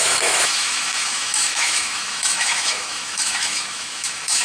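Steel spatula stirring vegetables in an aluminium pressure cooker, with scattered scrapes and clicks against the pot over a faint sizzle from the cooking vegetables.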